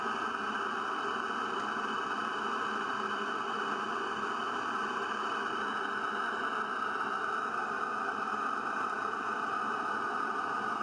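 Stuart Half Beam model steam engine running under steam from its boiler, giving a steady, even hiss with no distinct beat.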